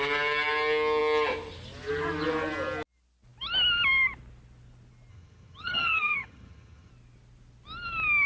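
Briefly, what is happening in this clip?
A run of animal calls. First a brown bear gives several long, low growls and roars.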